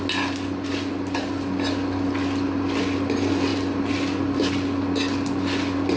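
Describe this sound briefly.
Dry red chillies with mustard and fenugreek seeds frying in hot oil in a nonstick pan.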